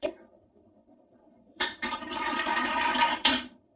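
A marble rolling down the spiral plastic track inside a Big Ouch marble tower toy. It makes a steady rolling rattle that starts suddenly about two seconds in, lasts about two seconds and ends with a click.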